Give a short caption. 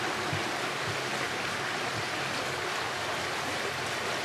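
Steady rushing wash of water along the hull of a moving canal tour boat, even throughout.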